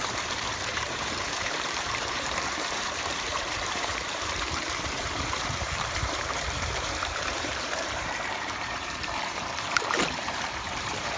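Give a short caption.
Steady running and trickling water in a sea-turtle tank.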